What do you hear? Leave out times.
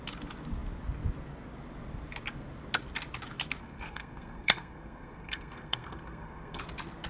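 Typing on a computer keyboard: irregular runs of key clicks, with a couple of louder clacks.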